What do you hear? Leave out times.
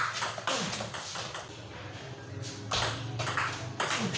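Table tennis ball knocking back and forth between rubber paddles and the table top in a rally: quick, irregular, sharp clicks.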